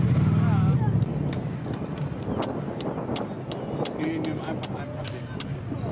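Flintlock musket's lock being worked by hand: a series of sharp, irregular metal clicks and taps. A low hum runs under the first second and then drops away.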